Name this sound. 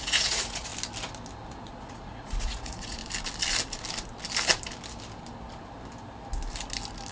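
card pack wrapper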